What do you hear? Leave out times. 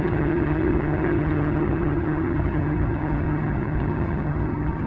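Cabin sound of a 2011 Subaru WRX with its turbocharged EJ255 flat-four running at speed: a steady engine drone with tyre and road noise from the wet track.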